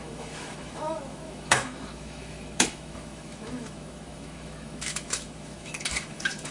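Kitchen utensils and a mixing bowl: two sharp knocks about a second apart, then a quick run of lighter clinks and taps near the end.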